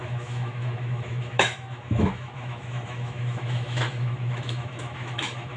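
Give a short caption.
A steady low hum under a few sharp clicks and knocks of kitchen utensils against pans.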